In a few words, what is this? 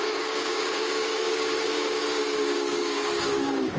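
steam train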